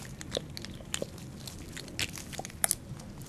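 A few small sharp clicks and taps from gloved hands handling a glass dropper bottle and its pipette, picked up close to the microphone; the loudest is a quick double click about two and a half seconds in.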